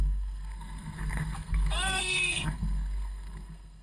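A low rumble that fades steadily as the movement slows to a stop. About two seconds in, a single short, high-pitched voice-like call with a falling pitch.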